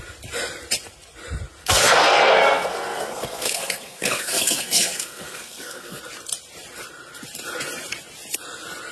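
A single loud gunshot about one and a half seconds in, with a noisy tail that dies away over about a second. Scattered smaller knocks follow.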